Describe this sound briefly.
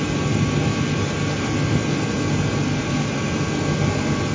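CNC laser engraving machine running while its head engraves a sheet: a steady machine hum and whir.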